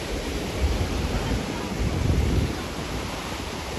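Ocean surf breaking and washing in the shallows, with wind rumbling on the microphone and voices of people in the water.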